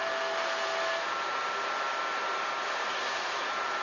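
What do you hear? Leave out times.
An electric blower-type power tool runs steadily with a whoosh of air and a steady motor whine.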